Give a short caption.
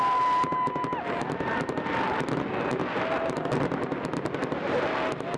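Fireworks display: aerial shells bursting and crackling in rapid pops.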